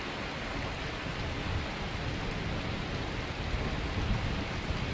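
Raw water pouring down the stepped cascade aerator at the inlet of a water filtration plant: a steady rushing, splashing noise.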